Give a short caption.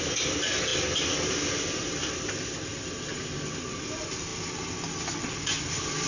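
Knife blade chopping through a martabak onto a wooden cutting board: clusters of sharp knocks, several times over, above a steady hiss.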